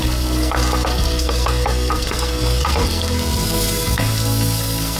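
Diced onion frying in bacon fat in a hot skillet, sizzling steadily, while a utensil stirs it and knocks against the pan several times in the first three seconds and once more about four seconds in.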